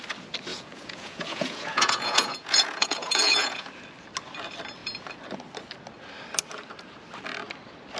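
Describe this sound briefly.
Metal clinking and clicking as carabiners and a zip-line pulley trolley are handled and clipped onto the steel cable.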